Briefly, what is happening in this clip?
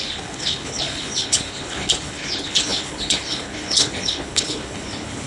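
Birds chirping in the background: many short, high chirps repeated all through.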